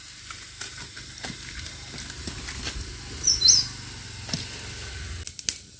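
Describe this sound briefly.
Outdoor ambience around a wood fire burning under a cooking pot, with scattered faint crackles from the burning sticks.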